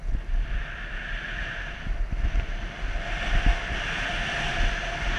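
Skis sliding over groomed snow, a steady hiss that grows louder about three seconds in, with wind buffeting the microphone in low, irregular thumps.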